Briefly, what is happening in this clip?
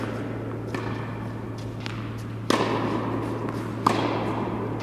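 Tennis rally.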